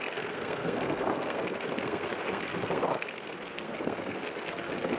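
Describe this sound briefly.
Wind buffeting the microphone and tyre noise of a mountain bike coasting fast down a paved road.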